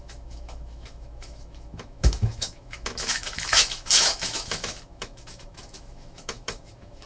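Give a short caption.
Trading cards being handled and flipped through a stack by hand.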